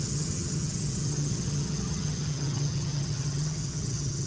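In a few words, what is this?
insects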